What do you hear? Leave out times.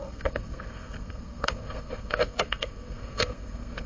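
Irregular sharp clicks and knocks from a handheld camera being moved and gripped, about a dozen of them, over the low steady hum of the boat's engine.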